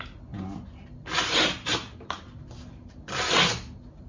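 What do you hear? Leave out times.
A sharpened replica Japanese katana blade slicing through a thin cardboard cake-box lid.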